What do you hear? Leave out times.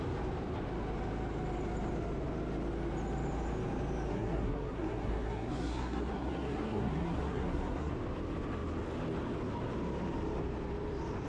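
Two-seat Sodi go-kart's motor running continuously, rising and falling in pitch over and over as the kart speeds up and slows for the corners, heard from onboard the kart.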